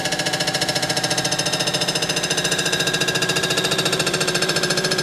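Block resurfacing machine running, its cutter head machining the tops of ductile iron cylinder sleeves down flush with the deck of a Subaru EJ257 block. It makes a loud, steady, rapid pulsing chatter that cuts off suddenly near the end.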